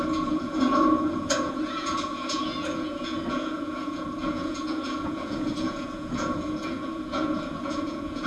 Latvia, Ventspils, singing watchtower
contact microphone recording. the tourists climbs to watchtower and then my friend tries to play some percussion...